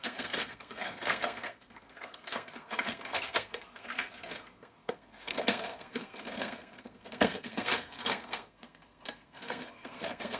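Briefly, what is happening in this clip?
Small metal drill bits clinking and rattling as they are sorted by hand and tried in a Dremel rotary tool's collet: many irregular light metallic clicks.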